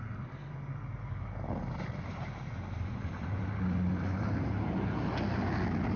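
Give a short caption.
UAZ Patriot SUV driving over snow toward and past the listener.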